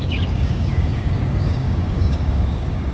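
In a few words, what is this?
outdoor ambience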